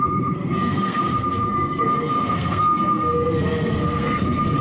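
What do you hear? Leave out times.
Electric tram running on rails.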